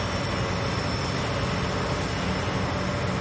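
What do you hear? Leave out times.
Sheet-piling rig's vibratory hammer driving a steel sheet pile: a loud, steady machine drone with a high whine.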